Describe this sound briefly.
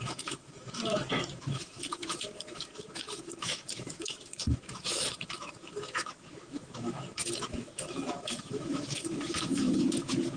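Close-up chewing and mouth sounds of someone eating rice with rasam by hand, with many small clicks and wet smacks. A few sharp knocks stand out.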